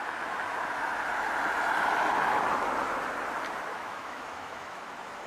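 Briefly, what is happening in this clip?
A road vehicle passing by.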